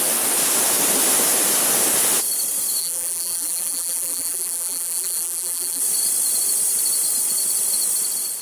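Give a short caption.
Loud, steady high-pitched buzz of an evening insect chorus.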